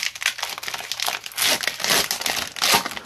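Foil wrapper of a Panini Mosaic basketball card pack crinkling and tearing in the hands, a run of sharp crackles with louder bursts about one and a half and two and a half seconds in.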